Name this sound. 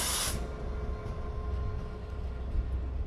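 freight train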